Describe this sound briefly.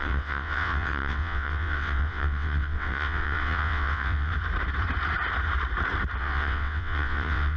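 Cross-country ski gliding and striding in a classic track, heard through a camera fixed to the ski: a steady scraping hiss over a constant low rumble of vibration and wind on the microphone.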